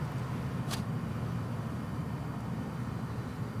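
Steady low background rumble, with a single short click about a second in.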